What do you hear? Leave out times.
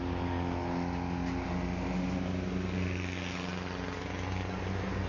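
Several car engines running at a fast idle, their engine notes holding steady.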